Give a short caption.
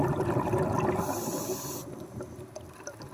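A scuba diver's regulator underwater.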